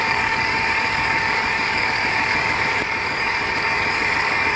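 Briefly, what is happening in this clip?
Diesel engine of a 2011 Freightliner Altec AT37G bucket truck idling steadily while the aerial boom is being moved, with a steady high tone over the engine hum that sags slightly in pitch a few times.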